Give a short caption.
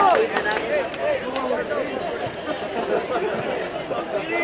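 Several voices of players, coaches and spectators shouting and calling out at once at an outdoor soccer match.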